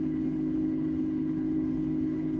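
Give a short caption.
Boeing 737 cabin drone during the climb after takeoff, heard from inside the cabin: the turbofan engines at climb power give a steady low hum with a few held tones above it, over a wash of airflow noise.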